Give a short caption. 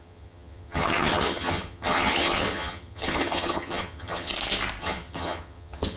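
Clear glittery slime being pressed and kneaded by hand.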